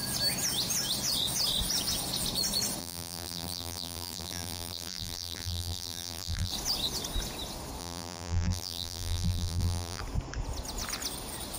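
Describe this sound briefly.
Meadow birdsong.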